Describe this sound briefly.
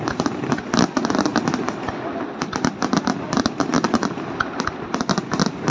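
Aerial fireworks display by Luigi Di Matteo: a dense, near-continuous barrage of crackling stars and shell bursts, hundreds of rapid pops and bangs layered over one another.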